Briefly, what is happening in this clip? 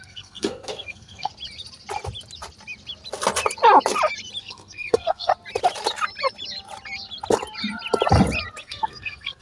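Grey francolin chicks peeping and an adult francolin clucking as they forage together on the ground: a scattered run of short calls, a few of them louder than the rest.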